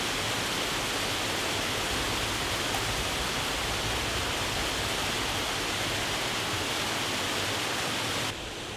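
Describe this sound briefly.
Rushing water of a nearby waterfall.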